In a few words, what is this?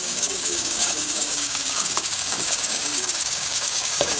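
stirring pot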